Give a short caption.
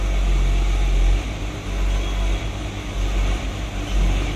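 Caterpillar 320 hydraulic excavator's diesel engine running with a steady low rumble, with a few sharp metallic clanks.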